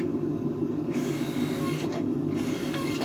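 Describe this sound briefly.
Electric log-splitter forge press running: its motor and hydraulic pump hum steadily.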